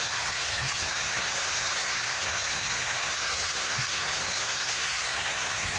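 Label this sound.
stream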